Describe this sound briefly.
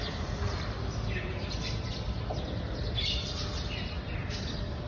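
Outdoor ambience: birds chirping now and then over a steady low background hum.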